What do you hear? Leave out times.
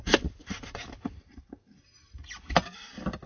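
Meal preparation.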